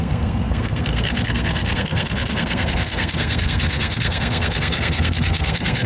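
A garlic clove being grated on a fine rasp grater: rapid, even scraping strokes that start about half a second in and keep a steady rhythm.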